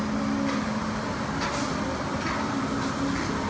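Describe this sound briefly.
Steady hum with a few sharp knocks or clicks.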